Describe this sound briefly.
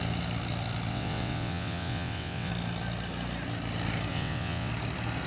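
Diesel tractor engines of an Eicher 485 and a Mahindra Arjun Novo running steadily and low while the Eicher tows the Mahindra, which is stuck in mud.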